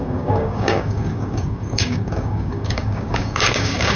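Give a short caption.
Paper sticker sheet being bent and peeled: faint crinkling and peeling of paper, with several short sharp clicks and crackles scattered through.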